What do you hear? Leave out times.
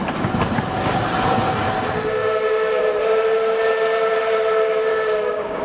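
Steam locomotive working, a loud steady rushing noise of the running train.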